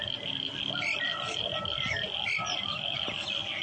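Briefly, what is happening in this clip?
Steady, fast-pulsing high chorus of small calling animals, with scattered short chirping bird calls over it and a few sharp high notes.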